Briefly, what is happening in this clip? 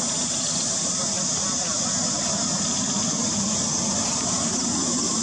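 Steady outdoor background noise with a low rumble and indistinct voices.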